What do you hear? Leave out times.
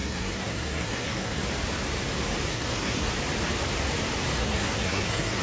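Water pouring over a high dam wall and crashing into a rocky gorge: a steady, dense rush of falling water that slowly grows louder as the fall is approached.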